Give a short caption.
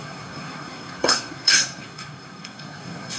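Metal clinks and clicks of a snail horn and its mounting bracket being handled and fitted to a motorcycle's front frame.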